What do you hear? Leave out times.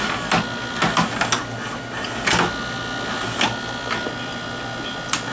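Magnavox ZV427MG9 DVD-VCR's cassette loading mechanism drawing a VHS tape down: a run of irregular mechanical clicks and clunks.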